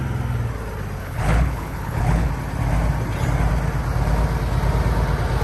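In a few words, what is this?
tractor engine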